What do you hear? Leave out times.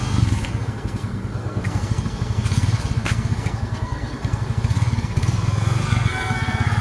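Motor scooter engine idling steadily.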